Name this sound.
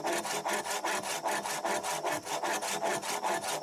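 hand saw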